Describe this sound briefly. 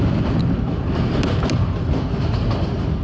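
New York City Subway 7 train (R188 cars) running along the elevated line, heard from inside the car: a steady rumble of wheels on rail with clicks over the rail joints.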